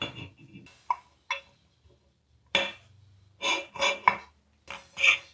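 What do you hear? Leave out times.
Parts of an antique Husqvarna cast-iron meat grinder being handled and fitted together.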